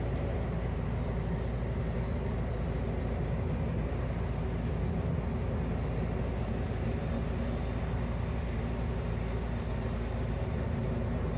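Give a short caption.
Scania N230UD double-decker bus on the move, heard from inside the passenger saloon: its Scania DC09 9.0-litre five-cylinder diesel and ZF Ecomat automatic drivetrain running as a steady drone with road noise.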